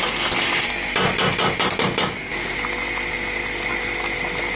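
A metal spoon knocking against a steel saucepan while stirring the tahini soup: a single click, then about six quick knocks in a row. After that the simmering soup gives a steady hiss.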